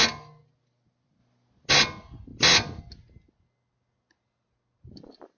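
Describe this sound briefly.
Hammer drill run in three short, loud bursts against a seized rear brake caliper guide pin, to hammer it loose.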